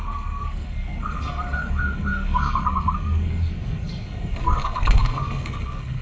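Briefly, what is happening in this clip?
Zebra dove (perkutut) cooing: a male's call to a female, given as quick runs of clear, high coo notes.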